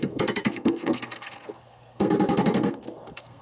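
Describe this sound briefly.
Hand tools and a cordless power tool working on a pickup truck's rear axle and brakes.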